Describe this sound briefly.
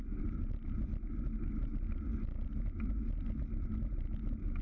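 Steady wind rush and low rumble on a bicycle-mounted camera's microphone as a road bike rides along, mixed with tyre noise on the asphalt.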